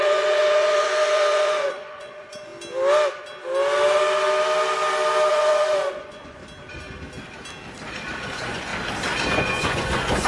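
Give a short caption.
Steam locomotive chime whistle sounding the grade-crossing signal.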